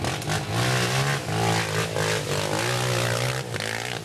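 Dirt bike engine revving hard in repeated surges, its pitch rising and falling as the rider works the throttle, with the rear wheel spinning and flinging mud.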